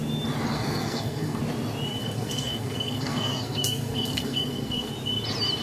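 Mountain-forest ambience over a low steady rumble. A few short, high calls sound, and from about a third of the way in a steady series of brief high pips repeats about two and a half times a second.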